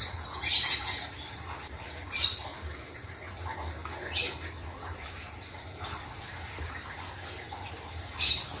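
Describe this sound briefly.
Scattered short, high chirps, like birds calling.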